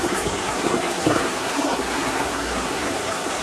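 Soft, wet rubbing of hands massaging a damp face pack on the skin, heard as a faint, steady hiss-like noise.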